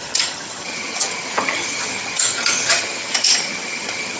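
A few light, sharp metallic clicks and clinks, about five spread over the seconds, as hand tools and engine parts are handled in an engine bay. A faint steady high tone sits under them from about half a second in.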